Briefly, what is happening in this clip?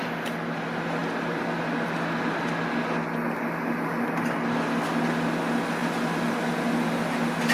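Matterhorn Gotthard Bahn HGe 4/4 II electric rack locomotive hauling the Glacier Express at low speed, giving a steady electric hum with two held low tones that grows louder as it comes nearer.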